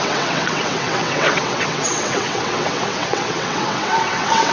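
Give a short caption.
Outdoor natural background of steady hiss with bird and insect calls.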